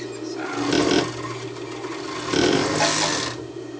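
Industrial overlock machine (serger) stitching and trimming fabric in two short bursts over the steady low hum of its motor. A brief hiss comes near the end.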